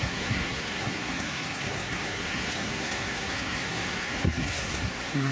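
Steady outdoor background hiss picked up by the camcorder's microphone, with one short thump about four seconds in; a man's voice starts near the end.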